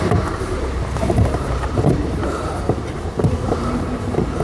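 Plastic cabin-filter cover under a car's dashboard being pushed and knocked into place by hand: four sharp plastic knocks at uneven intervals, with fainter taps and rustles between.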